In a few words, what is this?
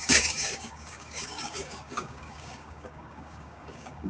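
packaging rustle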